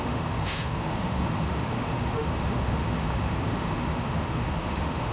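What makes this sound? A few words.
car engine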